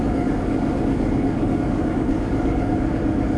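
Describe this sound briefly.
Driverless street sweeper running as it drives along the road with its two side brushes sweeping the pavement: a steady mechanical hum with several constant tones over it.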